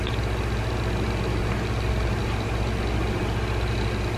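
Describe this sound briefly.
Domestic cat purring steadily, a low rumble close to the microphone.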